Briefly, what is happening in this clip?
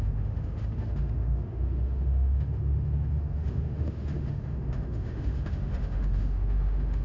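Steady low rumble of a highway coach's diesel engine and tyres, heard from inside the cabin while the coach drives through town traffic.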